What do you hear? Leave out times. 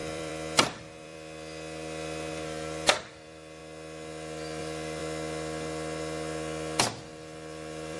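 Sharp single shots of a pneumatic nail gun.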